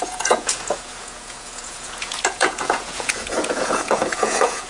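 Scattered small clicks and light rattles of hands handling test leads and small parts on a workbench, with a busier run of clicks in the second half.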